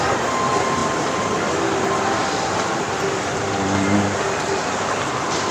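Steady shopping-mall ambience: an even hum of ventilation and crowd noise with faint distant voices.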